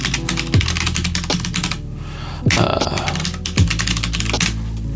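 Typing on a computer keyboard: two quick runs of keystrokes with a short pause about two seconds in, as a search query is entered.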